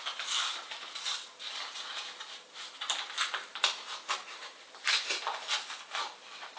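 Small paper carton of fresh cream being opened by hand: stiff coated paperboard crackling and rustling as the top is pried apart, in a few clusters of quick crinkles.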